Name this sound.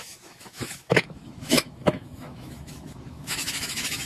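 sponge scrubbing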